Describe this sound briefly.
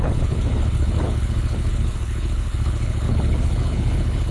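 Triumph Bonneville T120's 1200 cc parallel-twin engine running steadily as the motorcycle is ridden along, a deep, even rumble heard from the bike-mounted camera.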